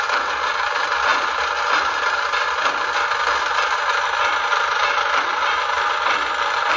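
Several hand-held sparklers burning, giving a steady dense crackling fizz.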